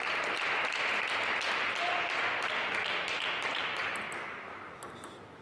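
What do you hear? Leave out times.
Audience applause after a point.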